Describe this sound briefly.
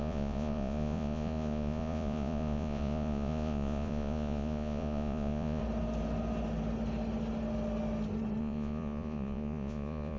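Bus engine and drivetrain running, heard from inside the passenger saloon.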